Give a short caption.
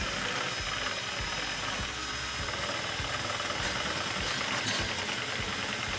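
Electric mixer running steadily, whipping cream and powdered sugar into frosting.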